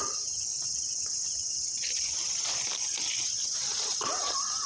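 Steady high-pitched chorus of night insects, with a few faint rustles.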